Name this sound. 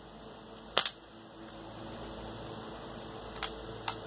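air gun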